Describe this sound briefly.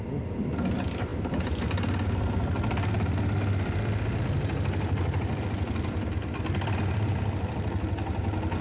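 Yamaha Jupiter MX 135cc single-cylinder four-stroke engine running at a steady idle with a rough, fast rattling clatter from inside the engine. The clatter is the sign of internal faults that a previous, badly done rebuild left behind.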